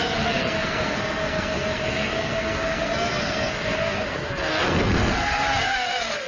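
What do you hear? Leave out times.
Brushless motors and propellers of a ZMR quadcopter whining in flight, heard through the onboard camera's microphone with wind hiss.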